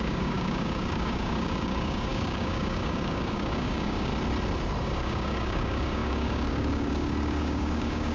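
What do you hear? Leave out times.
Dirt bike engine running steadily under way on a gravel track, heard from a camera mounted on the bike.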